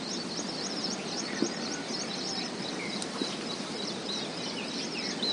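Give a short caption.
Outdoor rural ambience.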